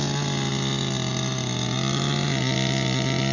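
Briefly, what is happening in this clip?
Two-stroke chainsaw idling.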